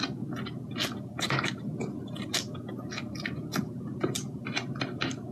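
Fingers pressing and tucking wrung-out sphagnum moss around an orchid's roots in a clear plastic pot: faint, scattered crackles and small clicks.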